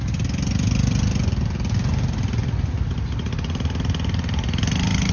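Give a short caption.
Tuk-tuk engine and the motorbikes around it running in slow, stop-and-go city traffic, a steady low rumble heard from the passenger seat.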